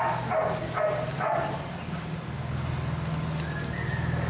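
A cat meowing five times in quick succession, about two meows a second, over a steady low hum.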